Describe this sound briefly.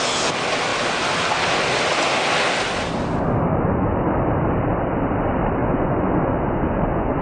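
Tornado winds blowing hard across the microphone, a steady loud rushing roar.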